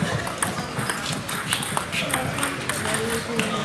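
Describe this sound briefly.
Irregular sharp clicks of table tennis balls striking tables and bats from rallies at nearby tables, over indistinct background chatter.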